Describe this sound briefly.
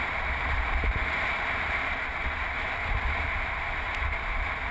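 Steady rushing wind and road noise picked up by a handlebar-mounted GoPro on a road bike riding at speed, with a fluttering low rumble of wind buffeting the microphone.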